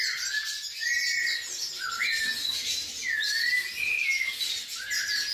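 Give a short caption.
White-necked thrush (sabiá-coleira) singing.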